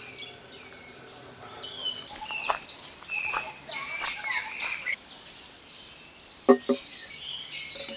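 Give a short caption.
Wild birds chirping and calling in short, varied phrases, with a few sharp clicks.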